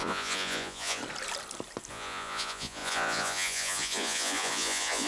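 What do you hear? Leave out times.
Hooked carp thrashing and splashing at the water's surface as it fights the line, in irregular bursts.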